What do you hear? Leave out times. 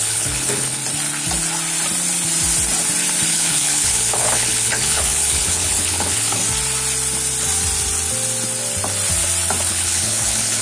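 Fried chicken leg pieces being stirred with a spatula through sizzling onion and tomato in a non-stick kadai, with a steady frying hiss and occasional clicks of the spatula against the pan.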